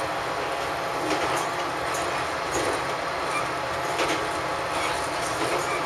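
Diesel railcar running along the line, heard from on board: a steady rumble of engine and wheels on rail, with a few irregular sharp clicks from the track.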